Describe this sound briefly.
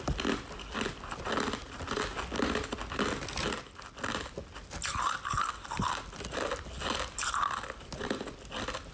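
Hard clear ice being bitten and chewed close to the mouth.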